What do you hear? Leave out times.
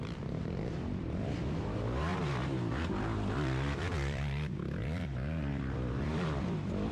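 Racing ATV engines revving up and down as quads pull through the course one after another.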